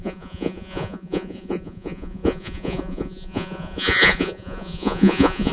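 Baby monkey sucking milk from a feeding bottle: a regular run of small sucking clicks, about three a second, with one brief loud breathy burst about four seconds in.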